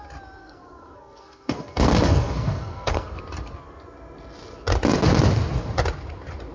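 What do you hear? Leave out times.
Large aerial firework shells bursting overhead.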